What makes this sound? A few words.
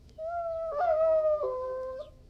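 dog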